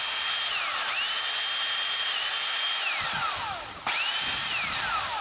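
Karcher K2 pressure washer's brushed electric motor and pump running out of its case, a steady high whine. It dips briefly about a second in, then winds down with a falling pitch, starts again sharply and winds down once more near the end. The motor is springing to life after refusing to run, an intermittent fault that the owner puts down to the switch or a break in the mains cable.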